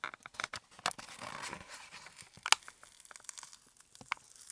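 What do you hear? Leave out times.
Close-miked tearing and crinkling as a die-cast toy car's blister pack is opened by hand, the cardboard card and clear plastic bubble being pulled apart.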